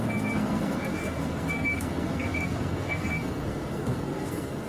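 Hino Blue Ribbon city bus's diesel engine running as the bus pulls in to the stop, a steady low rumble. A short high beep repeats about every 0.7 s over the first three seconds.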